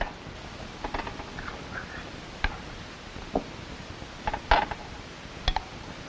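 A spoon clicking and scraping against scallop shells as creamed scallops are spooned into them: irregular light taps every half second to a second and a half.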